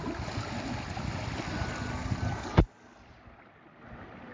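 Wind and sea-water noise aboard a small fishing boat, with a sharp knock a little over two and a half seconds in; after it the sound drops to a quieter, duller hiss.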